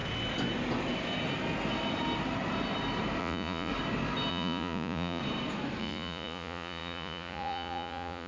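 A vehicle engine running with a reversing alarm giving repeated short high beeps.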